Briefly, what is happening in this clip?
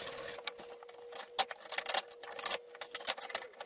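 Hand wire brush scrubbing rust off a steel double bit axe head clamped in a vise, in runs of scratchy strokes broken by short pauses.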